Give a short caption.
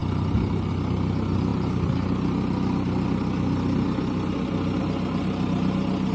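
Mahindra Arjun Novo 605 DI tractor's four-cylinder diesel engine running steadily while it works a dozer blade through loose soil.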